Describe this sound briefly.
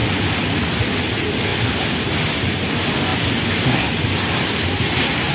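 Steady rush of falling water from an artificial waterfall, an even hiss with no changes.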